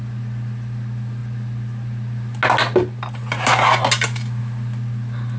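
Clattering and clinking of small hard objects being handled: a quick cluster about two and a half seconds in and a longer one about a second later, over a steady low hum.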